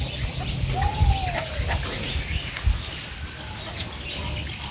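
A short animal call that rises and falls in pitch about a second in, with small sharp clicks and low handling rumble around it.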